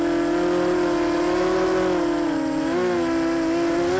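Emax Nighthawk 250 FPV quadcopter's brushless motors whirring in flight: a steady hum whose pitch wavers, dips about three seconds in, then climbs near the end.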